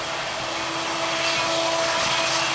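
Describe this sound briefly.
A Canadian Pacific MAC diesel locomotive approaches at the head of a freight train, giving a steady drone with a low hum under noisy rumble.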